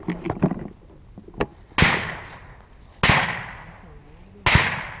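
Three suppressed rifle shots from an LWRC REPR fitted with a Gemtech Quicksand suppressor, fired about a second and a half apart. Each is a sharp crack followed by an echo that dies away over about a second.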